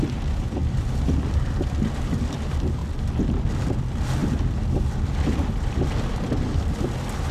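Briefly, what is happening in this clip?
Wind and rain hitting a vehicle, heard from inside the cabin over a steady low rumble of the vehicle, with a few brief gusts.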